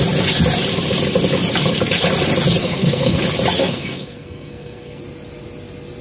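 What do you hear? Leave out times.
Kitchen tap running into a stainless steel sink while cucumbers and tomatoes are rinsed under the stream, the water splashing off hands and produce.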